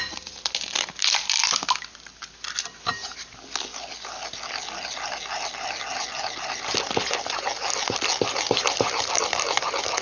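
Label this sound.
dough mixing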